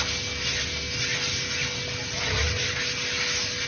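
Folded tissue paper rubbed back and forth over the surface of a cast iron dosa tawa, a continuous scratchy rubbing, as a thin coat of oil is wiped on to season it.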